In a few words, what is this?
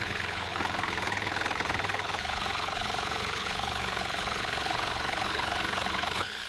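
jigsaw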